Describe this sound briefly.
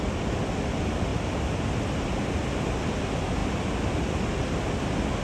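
A river in flood rushing and churning through rapids, a steady, unbroken rush of water.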